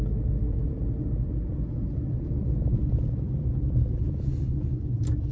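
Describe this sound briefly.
Steady low rumble of a car moving, engine and road noise heard from inside the cabin.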